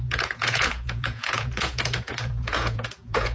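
Rapid, irregular tapping clicks, like typing, which stop about three seconds in.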